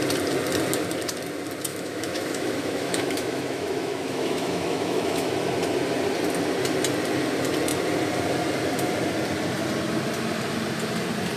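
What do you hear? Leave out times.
Fish fillet pieces shallow-frying in hot oil in a pan: steady sizzling with many small crackles and pops.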